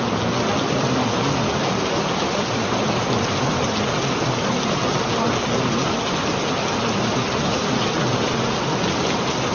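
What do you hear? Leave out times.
Steady, unchanging rain-like hiss, brightest in the high range, serving as the masking bed of a subliminal affirmation track.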